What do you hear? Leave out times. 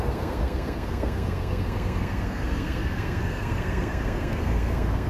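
FS D.245 diesel shunting locomotive's engine running as it shunts a rake of Intercity coaches.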